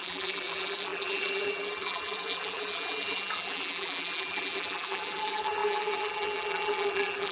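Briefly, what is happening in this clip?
Motor and propeller of a foam-board profile RC plane droning in flight, its pitch drifting slowly up and down as the plane circles, over a steady high hiss.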